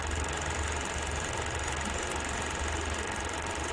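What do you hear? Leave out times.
Film projector running: a steady mechanical whir with a strong low hum and an even hiss.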